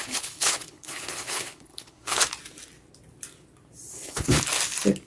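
Paper and plastic rustling and crinkling in several bursts as a rolled diamond painting canvas and its paper sheets are handled and unfolded, with a couple of soft thumps a little before the end.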